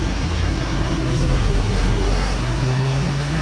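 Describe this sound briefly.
Liquid-cooled Harley-Davidson V-twin running on a chassis dyno.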